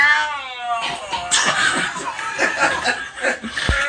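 A man bellowing through the neck of an empty Coke bottle to imitate a red deer stag's rutting roar: one drawn-out call in the first second, rising then falling in pitch. Laughter follows.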